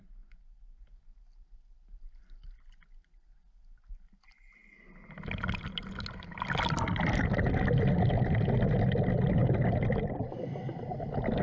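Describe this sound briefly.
A few light splashes at the water's surface.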